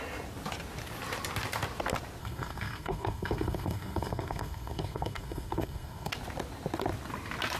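Scattered light clicks and rustles of handling as a plastic AC power adapter is pushed into a plug-in wall-socket power meter and its cable is moved about.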